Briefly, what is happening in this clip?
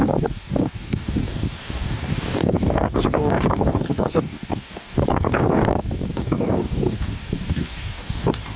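Wind buffeting the microphone in uneven gusts, a loud low rumble that rises and falls.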